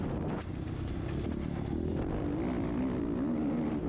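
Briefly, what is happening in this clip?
KTM 500 EXC single-cylinder four-stroke dirt bike engine running hard at racing speed.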